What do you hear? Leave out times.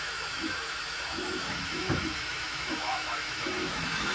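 Bambu Lab H2D 3D printer running its initial machine calibration.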